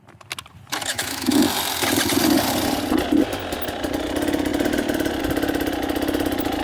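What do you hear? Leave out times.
Dirt bike engine running, mostly at a steady idle, with several sharp throttle blips that rise and fall in pitch as the bike is hopped up onto a log.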